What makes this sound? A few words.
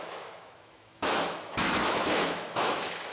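gunshot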